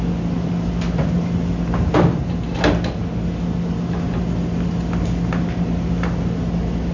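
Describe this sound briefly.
Steady low hum of the room.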